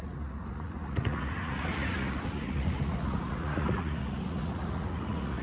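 A car driving past and away, its tyre and engine noise swelling about two seconds in and then fading, over a ragged low rumble.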